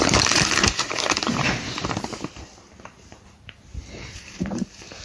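Plastic parts bag crinkling as it is handled, loud for about two seconds near the start, then softer rustling.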